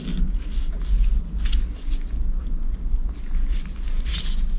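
A tap being turned by hand into a brass part, cutting a thread for the steam engine's main input port: a few short, faint scratchy scrapes, over a low steady hum.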